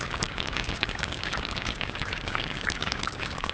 Walking Holme Sinkhole
Against the wall